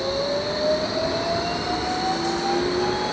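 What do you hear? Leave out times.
Interior of a Bombardier Flexity Berlin tram accelerating.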